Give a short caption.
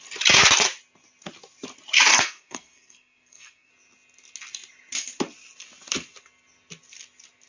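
Packing tape being pulled off the roll in short, loud rips, about ten of them spread out, while a cardboard box is sealed, with quieter handling of the box between the rips.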